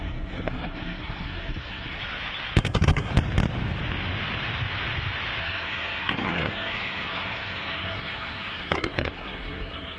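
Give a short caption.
Fireworks display.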